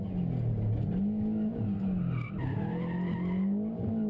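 Subaru rally car's flat-four engine, heard from inside the cabin, its revs rising and falling repeatedly while driven hard through bends. A brief high tyre squeal comes from about two and a half seconds in to nearly four seconds in.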